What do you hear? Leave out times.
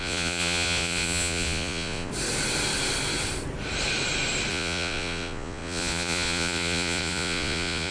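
A man breathing heavily through his nose close to the microphone: a few short breaths.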